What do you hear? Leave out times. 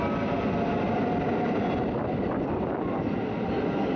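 Electric train moving along a station platform: a steady rumble of wheels and running gear, with motor whine gliding in pitch.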